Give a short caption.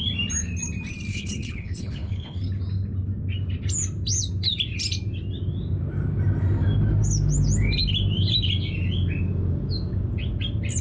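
Orange-headed thrush singing: a varied run of quick whistled phrases and chattering notes that rise and fall, coming in bursts with short pauses, over a low steady background rumble.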